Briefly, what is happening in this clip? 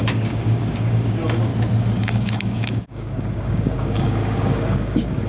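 Steady low drone of a schooner's engine running under way, with wind on the microphone and a few scattered clicks.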